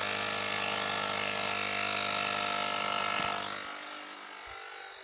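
Portable electric tyre inflator's compressor switching on abruptly and running steadily while pumping up a bicycle's rear tyre. It grows fainter from about four seconds in.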